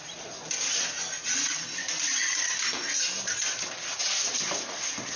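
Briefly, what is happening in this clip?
Rapier blades clashing during a sparring bout.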